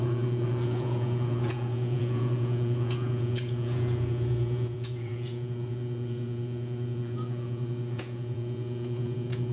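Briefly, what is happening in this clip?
A loud steady low hum runs throughout, with small clicks and wet mouth sounds of a man biting and chewing a banana and boiled egg over it.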